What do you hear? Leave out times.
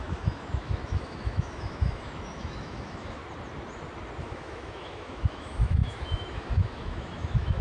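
Outdoor woodland ambience: small birds chirping and trilling in short high phrases over a steady hiss, with irregular low thumps that are the loudest sounds.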